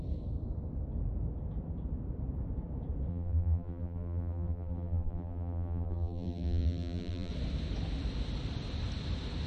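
Wet city street ambience in the rain: a steady low rumble. About six seconds in, a loud hiss joins it and holds.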